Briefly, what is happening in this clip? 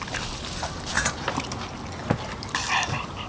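A dog eating wet ground raw meat from a stainless steel bowl: irregular wet lapping, chewing and smacking, a steady stream of quick clicks.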